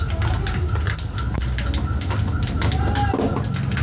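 Mustard, cumin and fenugreek seeds crackling and popping in hot oil in a steel kadai as a tempering fries: an irregular run of sharp little pops.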